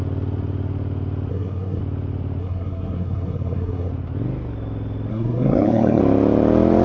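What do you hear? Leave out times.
KTM 1190 Adventure's V-twin engine through an Akrapovic exhaust, running at steady cruising revs.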